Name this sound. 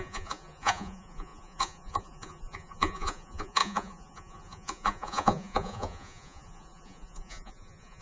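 loom hook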